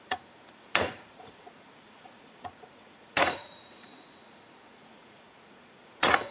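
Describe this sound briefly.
Tubular driver tool tapping a new 6203ZZ ball bearing down the shaft of a WEG electric motor by its inner race, seating it against the shaft shoulder.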